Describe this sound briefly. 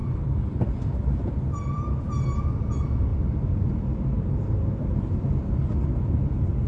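Steady rumble of a car's engine and tyres heard from inside the cabin while driving.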